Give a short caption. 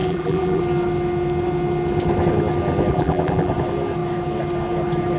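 Airbus A320 cabin noise while taxiing: the engines' steady drone at low thrust, with a constant hum over a low rumble.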